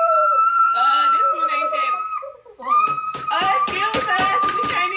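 A young child holding a long, high-pitched squeal, with a short breath about two seconds in before squealing again, while other voices chatter over it.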